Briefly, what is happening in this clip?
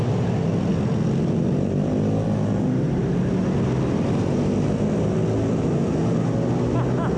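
Mini bike engine running hard in a race, its pitch climbing and dropping again and again as the throttle opens and closes.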